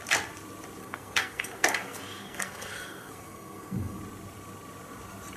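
A few light plastic clicks and taps as hands handle a DJI Phantom quadcopter and its camera gimbal, with a faint steady high tone underneath and a brief low bump about three and a half seconds in.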